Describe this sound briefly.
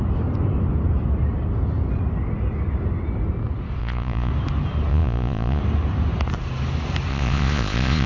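Motor vehicle noise: a steady low rumble.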